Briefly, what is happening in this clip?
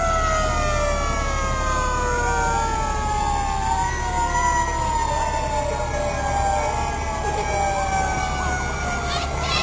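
Several fire truck sirens sound at once, their tones overlapping and slowly rising and falling.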